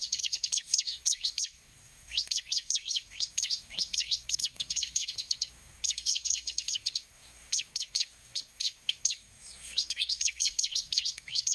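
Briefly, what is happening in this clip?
Bar-winged prinia (ciblek) singing energetically.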